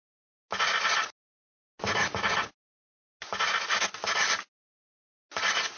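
Pen or pencil scribbling on paper in four short bursts, about half a second to a second each, with silence between them, after a brief sharp sound at the very start.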